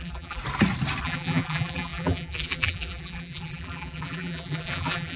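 Water from a pipe pouring into the mouth of a clay matka, splashing and sloshing as a hand scrubs around inside the pot.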